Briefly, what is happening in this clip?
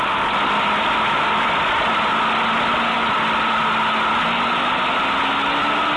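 Motorcycle engine pulling along a winding road.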